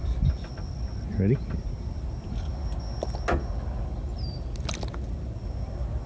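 Plastic water bottle being handled, with one sharp click about three and a half seconds in and a few fainter ticks, as the supercooled water in it is jostled to set off freezing. A thin, steady high whine runs underneath.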